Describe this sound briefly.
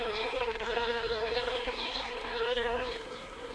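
A buzzing, insect-like drone.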